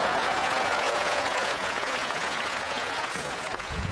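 Studio audience applauding, the clapping fading toward the end.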